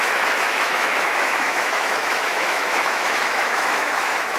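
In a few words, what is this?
audience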